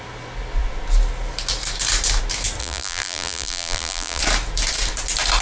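Foil wrapper of a trading-card pack crinkling as it is torn open by hand, an irregular run of crackles starting about a second in.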